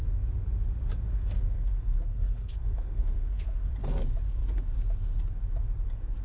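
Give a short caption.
Car driving on snow-covered roads: a steady low rumble of engine and tyres.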